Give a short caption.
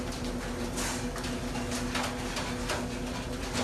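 Fishing vessel's machinery humming steadily at a constant pitch, with scattered sharp knocks and clatter from the pole-and-line fishing on deck.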